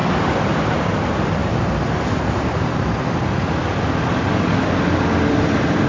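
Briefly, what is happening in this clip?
City street traffic noise.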